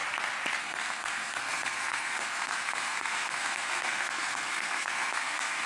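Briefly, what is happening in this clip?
Audience applauding: a dense, steady clatter of many hands clapping.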